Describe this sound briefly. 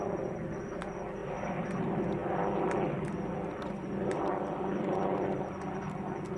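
Helicopter flying over.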